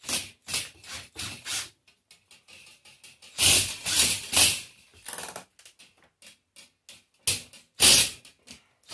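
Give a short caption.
Irregular clanks, knocks and scraping from a metal mesh fishing cart and tools being handled and shifted about on a workbench, in uneven clusters with short pauses between them.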